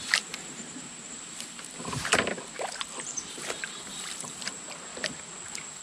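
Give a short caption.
Kayak being paddled through shallow river water.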